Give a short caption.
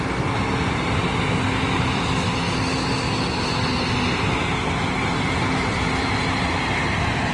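Dredge discharge pipe gushing a slurry of sand and seawater onto the beach, a steady rushing, under the steady engine hum of crawler bulldozers working the sand.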